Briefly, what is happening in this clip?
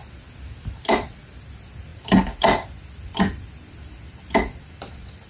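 Wall toggle light switches being flipped by hand.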